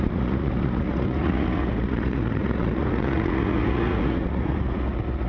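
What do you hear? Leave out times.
Motorcycle engine running steadily at cruising speed, heard from a camera mounted on the moving bike, with the other motorcycles of a group riding ahead.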